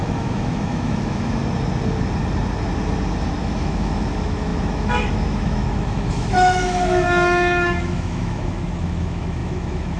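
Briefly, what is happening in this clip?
Heavy diesel engines of a truck-mounted crane and a tractor unit running steadily while the crane lifts a shipping container.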